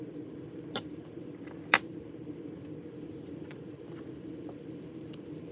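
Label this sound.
tool handling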